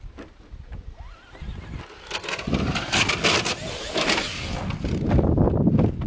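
Brushless Traxxas Slash RC truck taking off at full throttle and running up a sand slope, its motor and spinning tyres spraying sand. The sound starts quietly and turns loud about two seconds in.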